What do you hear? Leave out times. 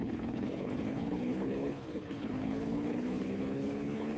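KTM 300 XC two-stroke dirt-bike engine running as the bike is ridden.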